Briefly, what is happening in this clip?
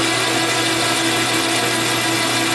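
Jet metal lathe running steadily with its chuck spinning: a constant gear whine and hum from the headstock.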